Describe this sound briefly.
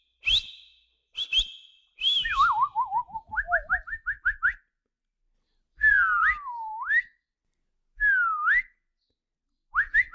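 Whistling in a string of short calls meant to catch a dog's attention.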